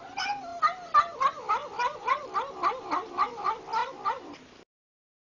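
Domestic cat yowling: one long, warbling call whose pitch wavers up and down, pulsing about three times a second, cut off near the end.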